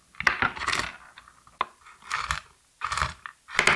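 Ceramic chef's knife chopping hazelnuts on a wooden cutting board: about five strokes, each a sharp knock of the blade on the board with a crunch of nuts breaking.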